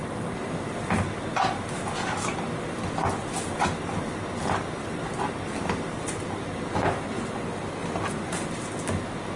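Raw pork shoulder being rolled and pressed by hand on a plastic cutting board: faint, irregular soft squishes of wet meat and light knocks against the board, a few seconds apart, the loudest about one and a half seconds in.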